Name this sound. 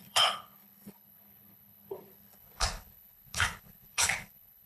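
food preparation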